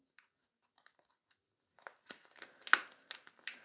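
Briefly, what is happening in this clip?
Holographic plastic foil pouch crinkling and crackling as it is pulled open by hand.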